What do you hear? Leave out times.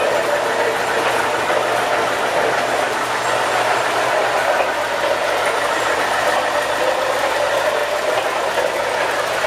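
MTH Premier O-gauge model steam locomotive and its cars running on three-rail track, giving a steady rolling rumble and whir with a constant low hum.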